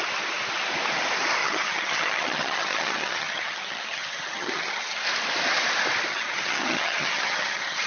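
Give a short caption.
Small sea waves breaking at the shoreline and washing up over sand.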